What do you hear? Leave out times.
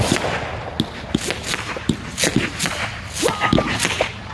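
Fireworks display: aerial shells bursting in rapid, uneven volleys of sharp bangs with crackling between them.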